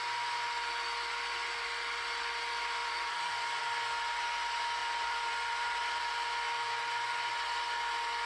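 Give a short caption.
Vacuum cleaner switched on.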